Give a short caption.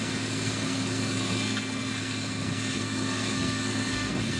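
Tractor diesel engine running steadily under load as it drives a Kuhn power harrow through dry, ploughed soil, a constant drone.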